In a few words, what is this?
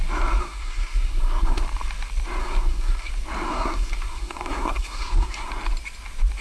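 breathing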